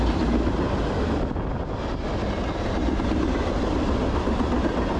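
Freight cars of a CSX manifest train rolling past at about 49 mph: a loud, steady rumble of steel wheels on rail.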